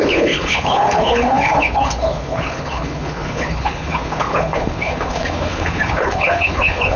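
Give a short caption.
Half-grown chicks clucking and peeping in short repeated calls while they feed.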